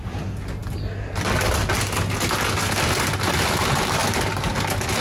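Plastic crisp packet crinkling and rustling as it is handled, a dense crackle that starts about one and a half seconds in and runs on.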